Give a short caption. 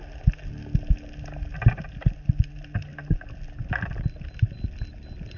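Underwater sound on a diver's camera.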